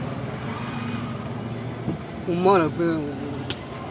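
Low steady hum of a motor vehicle running, with a man's voice breaking in briefly a little past halfway.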